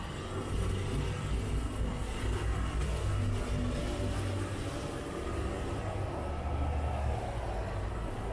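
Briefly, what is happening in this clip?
Road traffic on a city street.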